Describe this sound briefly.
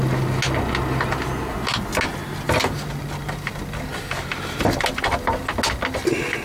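Irregular plastic clicks, taps and rattles of wiring-harness connectors being handled and pushed together behind a truck's dash panel.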